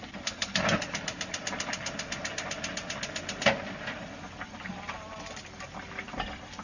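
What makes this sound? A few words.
gas stove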